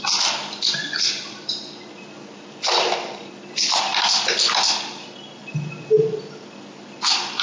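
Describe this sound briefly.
Computer mouse clicks and scroll-wheel ticks in short irregular clusters, over a faint steady computer hum.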